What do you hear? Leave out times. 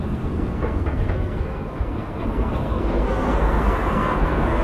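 Steady noise of a moving vehicle on a ride.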